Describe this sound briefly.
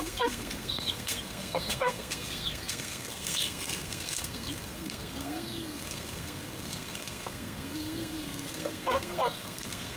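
Chickens clucking, with low drawn-out clucks and a few short higher calls, over several sharp knocks.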